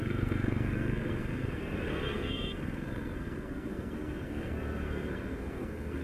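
Motorcycle engine running at low revs while the bike rolls slowly, louder in the first second and a half, then settling. Street traffic is around it, with a brief faint high beep about two seconds in.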